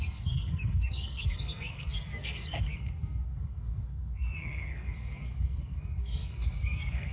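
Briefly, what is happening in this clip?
Wild birds singing and calling, with several short calls that sweep downward in pitch, over a steady low rumble.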